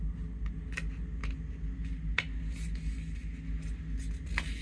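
A sheet of paper being folded and creased by hand against a hard board: a handful of short, crisp paper crackles and taps, the sharpest about halfway through, over a steady low hum.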